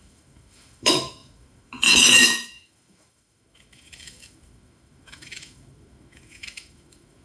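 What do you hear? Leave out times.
Glass dessert bowl, metal spoon and china plate clinking together as the dish is handled and set down.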